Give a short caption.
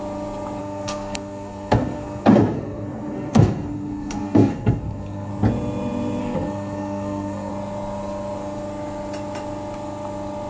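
Hydraulic guillotine paper cutter running, its motor and pump humming steadily.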